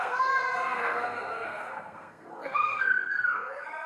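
Young children's high-pitched voices squealing and calling out in play, in two runs with a short lull in the middle.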